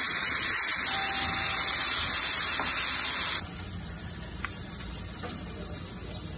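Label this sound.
sizzling steak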